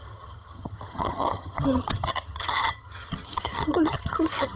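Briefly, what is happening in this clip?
Low talk and breathing, broken by scattered sharp clicks, knocks and scrapes of gear and the camera being handled in a small wooden hunting blind.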